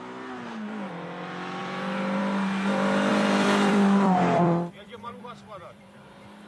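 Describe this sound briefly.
Renault Clio rally car's engine revving hard, rising and falling in pitch with each gear change and lift-off as it is driven flat out through tight corners.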